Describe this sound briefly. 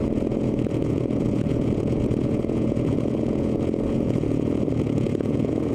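Engine of a large radio-controlled B-26 Marauder model running steadily while it taxis, heard close up from the wing beside the engine nacelle.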